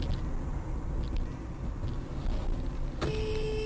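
Low rumble of a car driving, picked up by a dashcam, then about three seconds in a car horn starts sounding one steady note.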